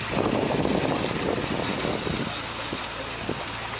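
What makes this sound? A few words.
SUV engine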